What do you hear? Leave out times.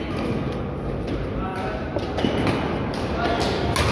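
Badminton rackets hitting shuttlecocks from several courts at once, sharp cracks at irregular intervals.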